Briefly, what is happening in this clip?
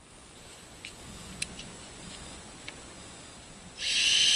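Cordless drill/driver working screws in a wooden coop door's hinge.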